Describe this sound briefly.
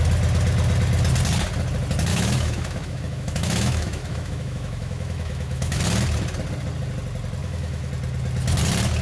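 Freshly rebuilt Kiev K750 side-valve flat-twin motorcycle engine running on a test stand.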